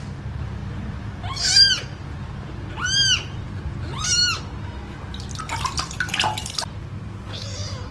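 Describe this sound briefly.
A young kitten meowing while being bathed.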